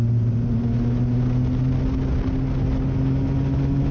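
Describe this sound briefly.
Sport motorcycle engine running at a steady cruise, its pitch slowly rising and falling as it eases off and picks up again through the curves, with wind rushing over the microphone.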